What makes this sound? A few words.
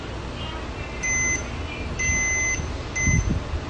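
multimeter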